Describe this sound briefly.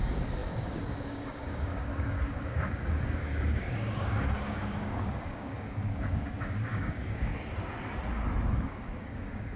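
Bombardier Flexity 2 tram rolling past close by on street track, its running gear rumbling.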